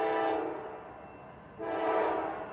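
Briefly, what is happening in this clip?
Grade-crossing bell ringing rapidly while a GE C44-9W diesel locomotive's air horn sounds a series of long blasts and one short one, growing louder as the train approaches the crossing.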